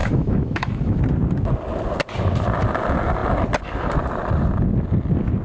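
Skateboard wheels rolling over rough asphalt with a steady rumble, broken by several sharp clacks of the board slapping the pavement. A louder rush of noise comes in near the end.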